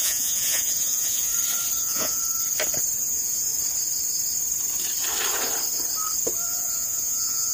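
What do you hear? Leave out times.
Steady high-pitched chirring of insects, with scattered soft rustles and snaps as clusters of mac khen (prickly ash) fruit are handled and pushed into a bamboo basket. A few faint whistled bird calls come now and then.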